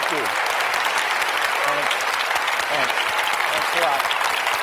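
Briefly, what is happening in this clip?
Large audience applauding steadily and at length, with faint voices calling out among the clapping.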